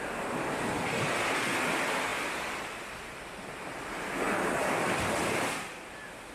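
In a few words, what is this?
ocean waves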